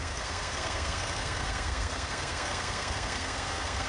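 Fire engine idling steadily under an even hiss.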